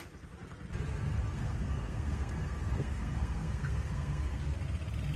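Low, steady rumble of a moving vehicle ride, jumping up sharply about a second in, with a single click just before.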